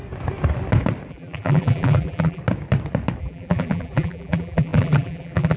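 Aerial firework shells bursting in quick succession, sharp bangs several times a second. The bangs thin out for about a second near the start, then come densely again.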